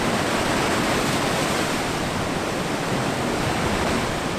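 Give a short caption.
Ocean waves: a steady rush of surf that swells and eases slightly.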